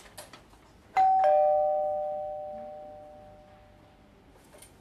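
Two-note ding-dong chime of a queue number-calling system, a higher note followed a moment later by a lower one, both ringing and slowly fading over about three seconds: the signal that the next ticket number is being called.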